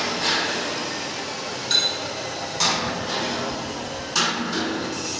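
Hammer blows on steel, about six irregular strikes a second or so apart. The strike about two seconds in rings briefly with a metallic tone.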